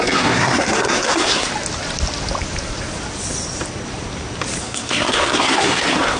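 Paddle strokes through the water from a small boat: two swishing, splashing strokes a few seconds apart, with drips in between. A single sharp knock comes right at the end.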